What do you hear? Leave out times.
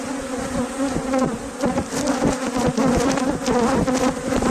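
A mass of honeybees buzzing in a steady hum pitched around 250 Hz, overlaid by frequent knocks and taps of handling.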